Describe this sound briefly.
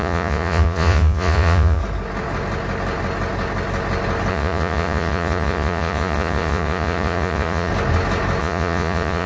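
Ford F450 wrecker's 7.3 IDI V8 diesel running through its exhaust stacks just after a cold start.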